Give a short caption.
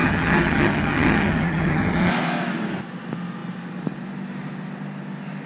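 Off-road 4x4 engines, a Nissan Patrol's among them, revving and labouring under load as they climb a muddy slope. The note rises and falls, and the sound changes abruptly a few times where clips are cut together.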